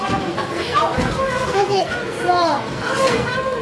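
Background chatter of many children's voices, talking and calling out over one another, with no single voice standing out.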